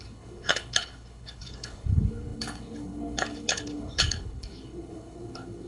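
Light scattered clicks and taps of a knife tip against a thin aluminium plate and its small brass burner nozzles as putty is pressed in around them, with a brief low hum about two seconds in.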